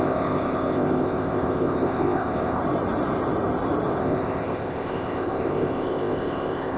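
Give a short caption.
A few sharp clicks of a metal tool scraping and tapping inside an ingot mould.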